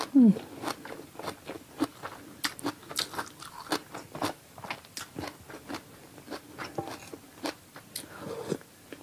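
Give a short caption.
Close-miked eating of chicken feet and noodles in curry soup: irregular chewing, biting and wet mouth clicks.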